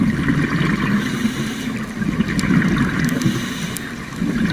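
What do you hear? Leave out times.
A scuba diver's regulator breathing, heard underwater through a camera housing.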